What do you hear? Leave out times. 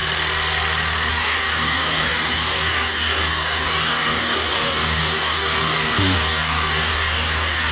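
Blade Eclipse 360 electric RC helicopter in flight, hovering and moving low.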